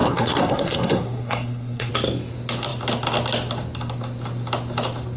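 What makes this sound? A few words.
ratchet wrench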